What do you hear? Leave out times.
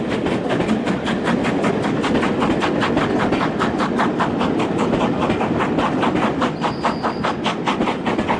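A steam train, an LMS Black Five locomotive hauling coaches, approaching and passing close by.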